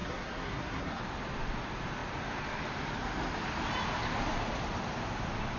Downtown, Baltimore, MD, USA - City Unrest
Field recording taken outside of the Clarence M. Mitchell Jr. Courthouse which is often subject to protest and news coverage. In the evening around 6pm, an older woman dressed in church attire demands justice at the street corner of E Lexington st and St Paul, She is soon accompanied by other who quietly chant behind her.